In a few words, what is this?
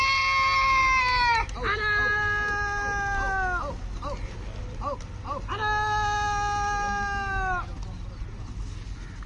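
human voice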